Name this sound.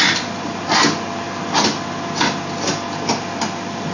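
clicks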